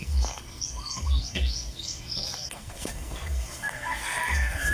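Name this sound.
rooster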